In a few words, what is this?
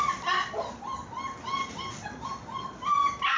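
puppy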